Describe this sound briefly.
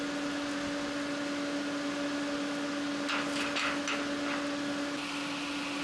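A steady mechanical hum with one constant low tone, shifting slightly in level and tone a few times.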